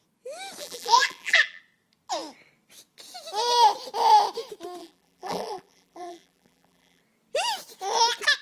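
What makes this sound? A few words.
baby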